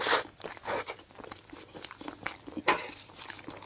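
Close-miked eating of a soft chocolate-filled mochi: a loud bite near the start, then wet chewing with many small clicks.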